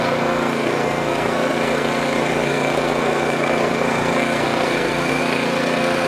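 A small engine running steadily on a bowfishing boat, a constant even hum with no changes in speed.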